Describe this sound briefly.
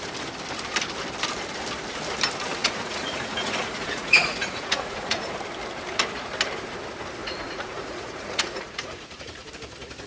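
Replica Climax geared steam locomotive and its log cars rolling along the track, wheels and running gear clicking irregularly over a steady running noise.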